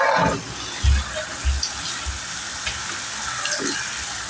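Mostly quiet kitchen sounds: a brief scrape of a steel ladle in a steel kadhai of frying tomato masala, then a couple of soft low knocks and faint ticks as utensils are handled.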